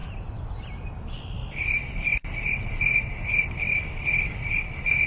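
Cricket chirping in a regular pulse, about two to three chirps a second, starting about a second in, over a low steady background hum.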